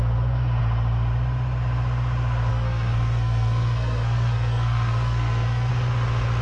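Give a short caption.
Diesel engine of a John Deere 270 skid steer on Loegering VTS tracks running steadily while it spreads asphalt millings.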